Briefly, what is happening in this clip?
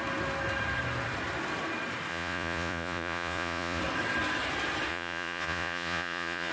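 Model trains running on the layout's track: a steady mechanical running noise with a thin high whine through it.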